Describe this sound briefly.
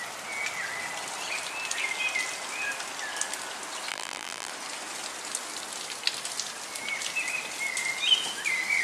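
Steady patter of rain and water dripping off roofs and trees as a hailstorm eases.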